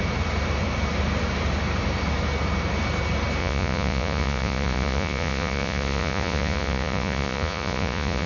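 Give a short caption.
Powerscreen Trakpactor 320SR tracked impact crusher running under load, crushing ripped and milled asphalt: a loud, steady mechanical rumble with a constant high whine over it.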